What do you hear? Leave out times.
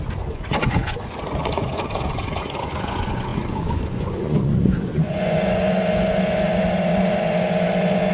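Knocks and clatter of rods and gear being handled on an aluminium boat.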